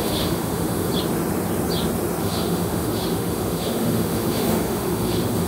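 Steady hum of a honey bee colony on an open hive, the bees starting to get jumpy. A short high chirp repeats about every two-thirds of a second over the hum.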